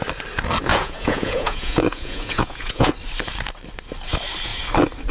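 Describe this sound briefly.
Close-miked cracking and crunching of thin sheet ice being snapped and bitten, a dense run of sharp cracks throughout.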